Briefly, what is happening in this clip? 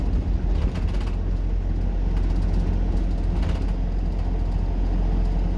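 Transbus Dart SLF single-deck bus running, its engine and drivetrain giving a steady low drone heard from inside the passenger saloon.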